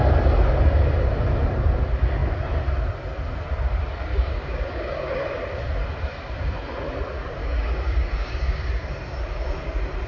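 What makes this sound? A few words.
jet engine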